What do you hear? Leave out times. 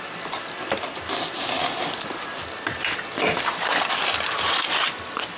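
Craft knife cutting paper-faced foam board along a plastic ruler.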